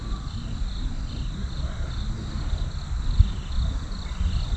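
Insects chirping in a steady, evenly repeating high-pitched pulse, over a constant low rumble.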